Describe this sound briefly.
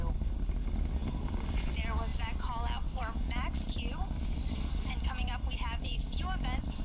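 Falcon 9 first-stage rocket engines heard from a distance during ascent.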